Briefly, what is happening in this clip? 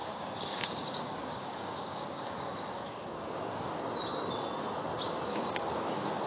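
Woodland ambience: small songbirds singing in several short bursts of quick, high, trilled phrases over a steady low background hum.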